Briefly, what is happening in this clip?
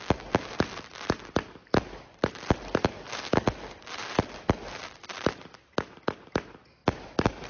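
A consumer aerial firework cake firing.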